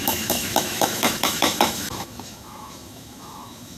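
Claw hammer tapping a small nail through a thin panel into a wooden speaker cabinet: about nine quick, light strikes in under two seconds, then it stops.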